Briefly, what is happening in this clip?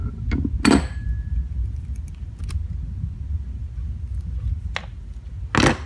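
Small metal clicks and taps as ring pliers work the internal snap ring out of a ratchet head and the drive gear is lifted out.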